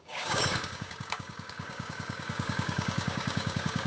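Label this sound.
small engine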